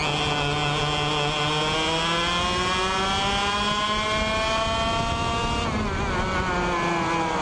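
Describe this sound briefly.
IAME Leopard 125cc two-stroke kart engine at full throttle.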